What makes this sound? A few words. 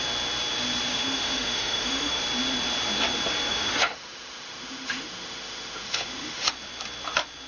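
magnet rotor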